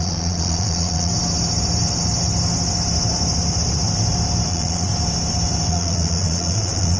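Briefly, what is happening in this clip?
Steady, high-pitched chorus of insects.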